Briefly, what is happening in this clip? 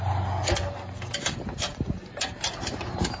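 Someone climbing a ladder propped against a boat's hull.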